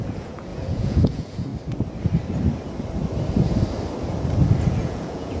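Wind buffeting the microphone outdoors: an uneven low rumble that surges and drops every second or so.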